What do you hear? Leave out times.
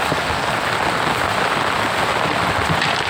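Steady monsoon rain falling on leaves and grass.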